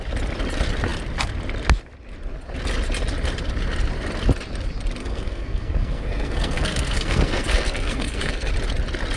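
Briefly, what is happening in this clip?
Mountain bike descending a rough dirt trail at speed: wind rumbling on the microphone, tyres rolling over dirt and stones, and the bike rattling with frequent knocks over bumps.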